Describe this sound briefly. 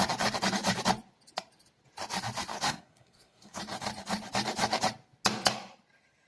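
Ginger root rubbed against a small stainless-steel hand grater.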